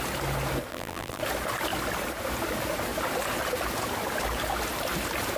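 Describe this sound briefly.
Shallow mountain stream trickling over rocks, with small splashes as a man scoops water from it with his hands to wash his face.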